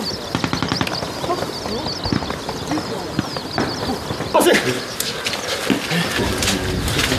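A short burst of about seven rapid sharp cracks about half a second in, fitting distant automatic rifle fire, followed by a few single sharp knocks. Birds chirp throughout.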